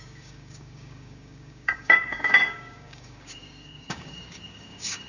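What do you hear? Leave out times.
Removed electric-motor parts clinking on a workbench.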